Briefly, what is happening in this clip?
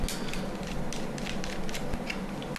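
Thin metal precision tool prying and scraping at the plastic casing of a Nokia N93 phone: scattered light clicks and scratches.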